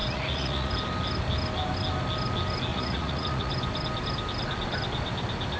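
Insects chirping in a fast, even pulse, about three or four chirps a second, over a steady low rumble. Faint held tones of a distant horn or siren sound in the background.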